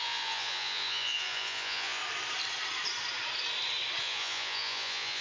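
Steady din of a large sports hall with many volleyball courts in play: crowd noise mixed with short high squeaks and a few sharp ball bounces.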